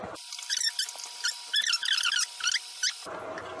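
Sped-up, fast-forwarded voice turned into short, high squeaky chirps, with the low end gone and a faint steady tone beneath.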